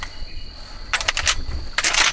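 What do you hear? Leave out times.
Wild turkey calling in a quick run of about seven notes, cut off by a single loud 20-gauge shotgun blast that rings out and decays. A steady high insect drone runs underneath, with a few sharp clicks early on.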